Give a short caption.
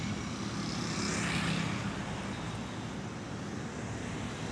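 Steady low rumble of a heavy diesel truck engine idling, mixed with road traffic.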